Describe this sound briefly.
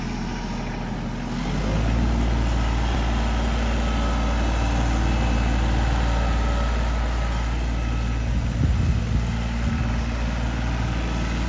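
Ford 1320 compact tractor's three-cylinder diesel engine running steadily as the tractor is driven.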